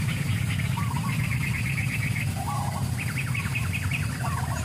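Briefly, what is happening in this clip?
Birds calling.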